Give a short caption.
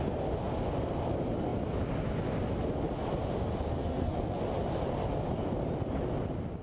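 Wind rushing over the microphone of a camera mounted on a hang glider in flight.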